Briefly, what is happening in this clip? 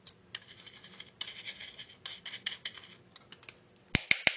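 A small metal spatula scraping pressed eyeshadow out of the metal pans of a makeup palette, in quick bursts of scratching and clicking.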